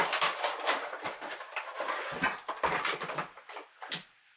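Cardboard Funko Pop! boxes being opened and their clear plastic inserts pulled out: a run of crinkling, scraping and clicking packaging noises that stops about four seconds in.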